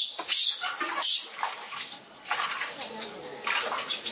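Water splashing and dripping in short irregular bursts as a wet baby monkey is scrubbed by hand over a steel basin of water.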